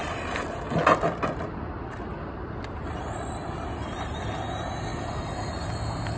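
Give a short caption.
Radio-controlled trophy truck driving.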